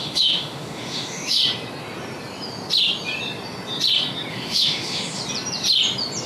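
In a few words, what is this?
pencil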